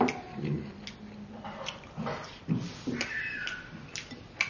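Close-miked chewing and slurping of oxtail soup with noodles: irregular wet mouth sounds with many sharp clicks and smacks, and a brief squeaky slurp a little past three seconds.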